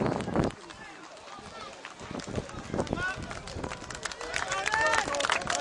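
Outdoor football crowd: a loud, dense rush of noise that cuts off abruptly about half a second in, then scattered voices and shouts that grow busier towards the end.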